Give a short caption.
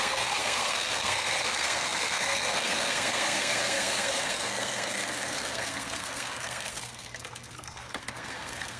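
Expanded clay pebbles being poured into a water-filled aquaponics grow bed, heard from underwater.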